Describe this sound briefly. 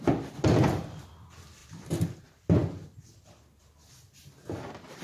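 The back of a 1977 MGB seat being handled as its upholstery cover is worked off by hand.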